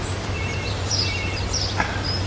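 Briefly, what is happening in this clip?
Small songbirds chirping and singing in the woods, many short high calls and a few brief whistled notes scattered throughout, over a steady low background rumble.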